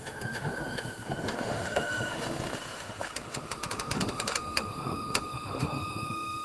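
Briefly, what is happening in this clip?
Tow chains clinking and clanking against steel as they are handled and hooked to a wrecked semi truck's front frame.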